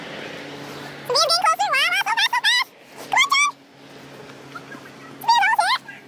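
High-pitched squeals from people climbing, in wavering wordless bursts: a long run of them about one and a half seconds in, a short one in the middle, and another near the end.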